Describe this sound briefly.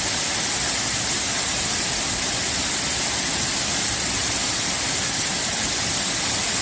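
Waterfall on a man-made canal drop, water pouring in a steady, unbroken rush whose hiss is strongest in the high range.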